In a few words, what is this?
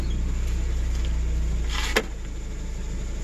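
truck engine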